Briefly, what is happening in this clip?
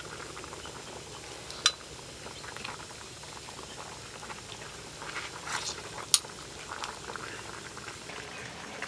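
Chicken soup bubbling at a boil in a steel wok around a whole chicken: a steady bubbling hiss with scattered sharp pops and clicks.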